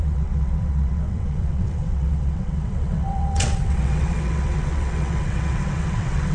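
TTC Line 1 Yonge subway train running between stations, heard from inside the car: a steady low rumble, with a sharp click about three and a half seconds in and a short high tone around it.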